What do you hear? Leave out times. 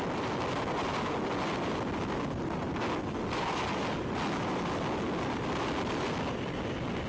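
Loud, steady rush of freefall airflow buffeting a skydiver's camera microphone at terminal velocity.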